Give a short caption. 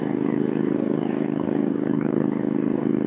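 Engine of a racing lawnmower running as the mower drives along, a steady drone that holds one pitch.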